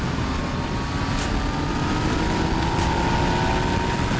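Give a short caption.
Yamaha MT-09's inline-three engine running at road speed, with wind noise on the microphone.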